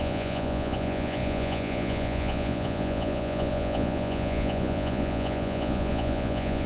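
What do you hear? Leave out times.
Car wash tunnel machinery running.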